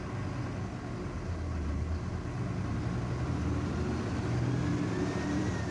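Bharat Benz sleeper bus engine heard from the driver's cabin, pulling away and gaining speed: a low rumble that slowly grows louder, with a faint whine rising in pitch over the second half.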